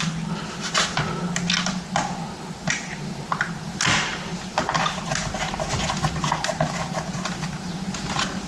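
Small screwdriver and plastic CPAP machine parts clicking and tapping as they are handled and fitted together: scattered light clicks, with one sharper click about three and a half seconds in.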